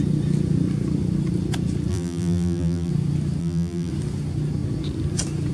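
Steady low hum of a running engine, with two brief sharp clicks, the louder one about five seconds in.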